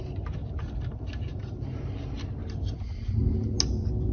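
Light clicks and rustling of hands fitting wires into the plastic cable channels of a cordless circular saw's opened housing, with one sharper click near the end.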